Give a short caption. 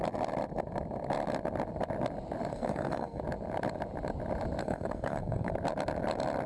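Steady rushing road and wind noise from riding a bicycle on a wet road in the rain, with scattered small knocks and bumps.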